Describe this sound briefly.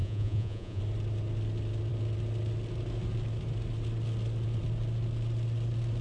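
1997 Chevrolet Corsa Wind's fuel-injected engine droning steadily, heard from inside the cabin at highway speed.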